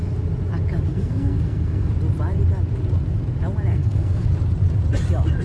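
Tour coach under way, heard from inside the passenger cabin: a steady low rumble of engine and road noise.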